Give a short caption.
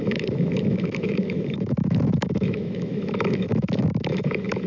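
Strong storm wind buffeting an outdoor camera microphone: a steady rushing rumble with frequent sharp crackles and pops.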